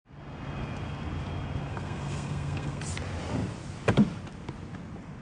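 A car engine idling with a steady low hum that fades out past the middle. A sharp double knock about three and a half seconds in is the loudest sound.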